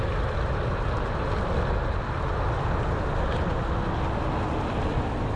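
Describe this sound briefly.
Steady rushing wind and road noise from riding a NIU KQi3 Pro electric scooter along a city road in traffic.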